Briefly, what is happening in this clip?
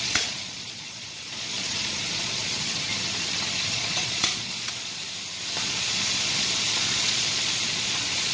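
Onions sauteing in a frying pan, a steady sizzling hiss, with a few sharp taps of eggs being cracked with a spoon.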